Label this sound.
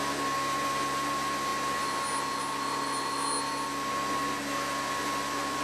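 tool grinder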